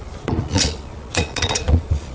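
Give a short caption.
Steel hand tools clinking against the rivnut installation tool: a scattered series of sharp metal clinks, a few ringing briefly, as an Allen key and a wrench are fitted onto it to hold it.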